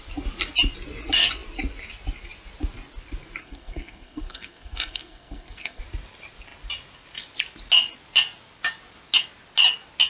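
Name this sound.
fork and plate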